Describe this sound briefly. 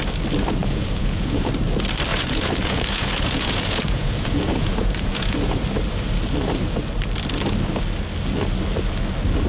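Heavy rain drumming on a moving car's windshield and roof, heard inside the car, over a steady low road rumble.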